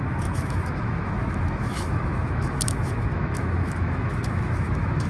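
Steady low outdoor rumble with scattered small clicks and scrapes of scissors snipping at a dead bird's feathers close to the microphone.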